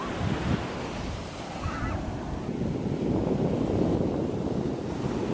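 Ocean surf breaking and washing up a sandy beach in a steady wash of noise, swelling about halfway through, with wind buffeting the microphone.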